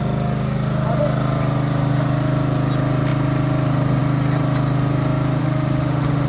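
Steady engine drone from a small fishing boat, running without change while the longline hauler draws line aboard.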